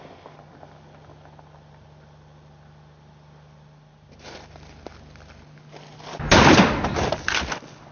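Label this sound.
gunfire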